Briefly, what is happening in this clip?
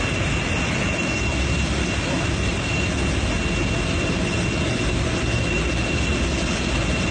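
Jet airliner's engine noise on the apron: a steady, even rush with a steady high-pitched whine over it.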